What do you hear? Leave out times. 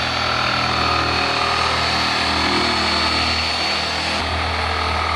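Handheld electric power tool running steadily with a high whine as it cuts through the plastic wall of an IBC tote.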